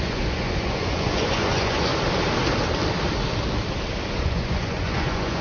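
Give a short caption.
Steady rush of water churning through a dam spillway.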